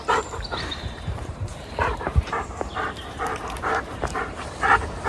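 Dog panting: a faint, quick run of short breaths, starting about two seconds in.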